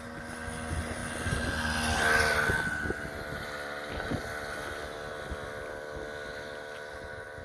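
Two-stroke motorized bicycle engine revving as the bike pulls away, loudest one and a half to two and a half seconds in, then fading steadily as it goes off into the distance.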